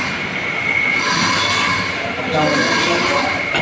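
Metallic squeal of a steel blade scraping along a steel drum, swelling and fading in waves, with a knock at the start.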